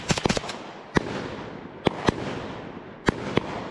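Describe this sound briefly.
Ruger 10/22 Takedown .22 semi-automatic rifle firing a long string of shots: two single shots.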